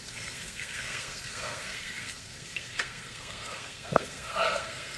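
Eggs and sausage patties sizzling faintly on the ceramic-titanium non-stick plate of a Blackstone E-Series electric griddle, while a spatula slides under the fried eggs. There is one sharp tap of the spatula on the plate about three and a half seconds in.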